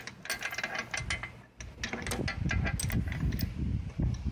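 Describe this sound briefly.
Steel log dog and chain on a swing blade sawmill being worked by hand: irregular metal clicks, clanks and chain rattles as the dog is set against a log, with rubbing and handling noise close to the microphone.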